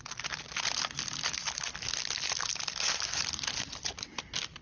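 Clear plastic bag crinkling as a hard drive enclosure is slid out of it by hand: a dense run of crackles that thins out near the end.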